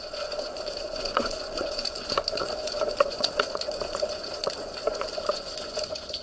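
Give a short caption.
Underwater sound picked up by a camera on a speargun during a free dive.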